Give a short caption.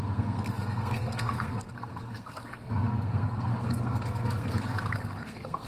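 Compact automatic washing machine in its first rinse, its motor working the load through the water with a low hum and sloshing.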